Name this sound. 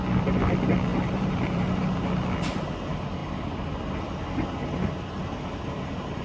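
truck engine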